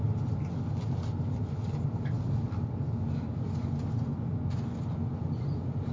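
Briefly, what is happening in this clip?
Running noise inside a passenger coach of an InterCity 125 (Class 43 HST) train under way.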